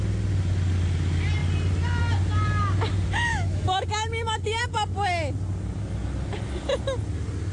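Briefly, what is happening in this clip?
Small motorcycle engines running at idle, a steady low drone.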